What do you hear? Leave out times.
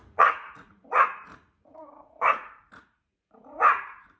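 Small Yorkshire terrier barking at a strange dog it takes for an intruder.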